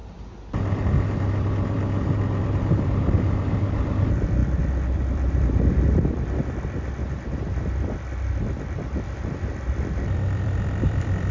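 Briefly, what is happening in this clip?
Small harbour ferry's engine running with a steady low hum, heard from inside the cabin.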